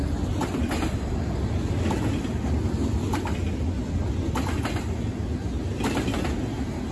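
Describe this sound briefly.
Double-stack intermodal freight cars rolling past on jointed rail: a steady heavy rumble with repeated sharp clickety-clack as the wheel sets strike the rail joints.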